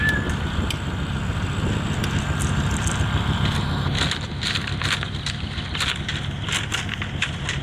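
Mini excavator's diesel engine running steadily at idle. From about three and a half seconds in, a spade scrapes and crunches in the soil with many short sharp clicks.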